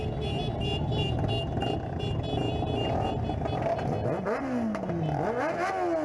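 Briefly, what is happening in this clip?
Motorcycle engines idling together at a standstill.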